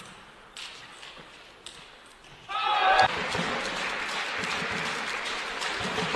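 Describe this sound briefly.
Table tennis ball knocking back and forth between bats and table in a rally.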